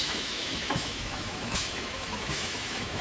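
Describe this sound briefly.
Automatic inline piston filling machine running.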